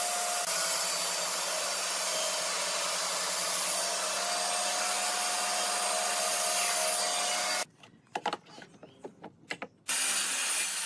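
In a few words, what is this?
power saw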